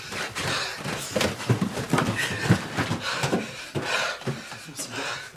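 People talking: only speech, which the recogniser did not write down.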